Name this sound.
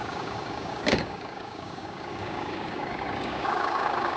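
car engine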